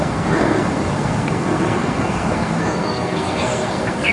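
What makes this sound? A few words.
bird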